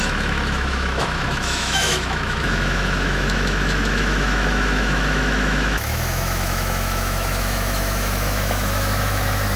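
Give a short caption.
Branson 4720C compact tractor's diesel engine running steadily while it works its front loader.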